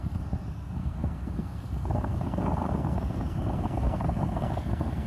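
Wind buffeting the microphone: an irregular rumbling noise that grows stronger about one and a half seconds in.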